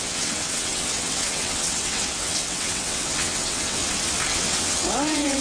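Steady rain falling onto wet paving, an even hiss of many drops with no let-up.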